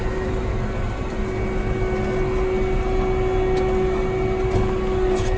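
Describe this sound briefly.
Miller 7310 self-propelled sprayer running in the field, heard from inside its cab.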